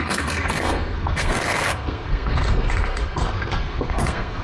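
A spoon stirring a rehydrating freeze-dried meal inside its foil pouch: quick, irregular scrapes and crinkles of the packet, with one louder rasping scrape about one and a half seconds in that lasts about half a second.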